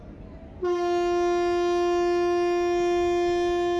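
A WAP-4 electric locomotive's horn sounds one long, steady, single-note blast. It starts about a second in and lasts about three and a half seconds: the signal as the train departs.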